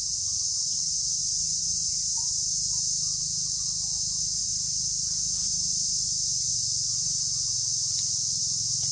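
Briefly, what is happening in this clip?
Steady, high-pitched insect chorus, with a low rumble underneath and a few faint short chirps and clicks.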